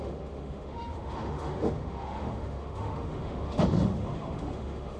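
Livestock wagon's engine idling steadily, with a small knock about two seconds in and one loud knock at about four seconds.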